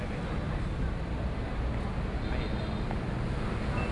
Ximending, Taipei City - soundwalk
walking from Ximen Station to Emei Street, Binaural recordings, Sony PCM D50 + Soundman OKM II